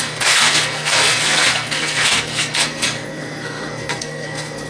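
Aluminum foil crinkling and rustling as it is pressed into a metal baking pan, in a run of crackly bursts that stops about three seconds in.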